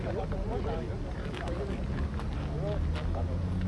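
Voices of several people talking among the parked cars, over the low hum of a car engine running nearby that rises slightly in pitch near the end.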